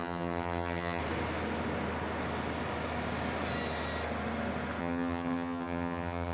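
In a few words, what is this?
truck engine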